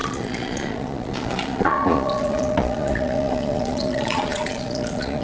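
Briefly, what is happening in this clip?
Water being poured and trickling, with drips, over a person's back.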